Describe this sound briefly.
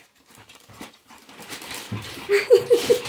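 A thin plastic bag rustling and crinkling as dogs nose into it and sniff at a gift box.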